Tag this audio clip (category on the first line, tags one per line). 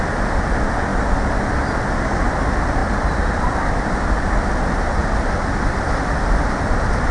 Soundscapes > Nature
field-recording
phenological-recording
soundscape
Dendrophone
nature
alice-holt-forest
modified-soundscape
sound-installation
artistic-intervention
data-to-sound
natural-soundscape
raspberry-pi
weather-data